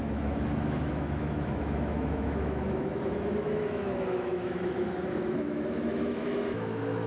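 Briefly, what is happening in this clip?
Porsche 997 GT3 Cup race car's 3.6-litre flat-six engine running, its pitch drifting gently up and down.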